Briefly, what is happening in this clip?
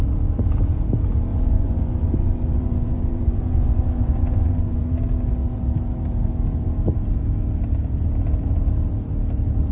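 Car driving on an unpaved gravel road, heard from inside the cabin: a steady low rumble of tyres and road with the engine note drifting slowly up and down, and a few faint knocks.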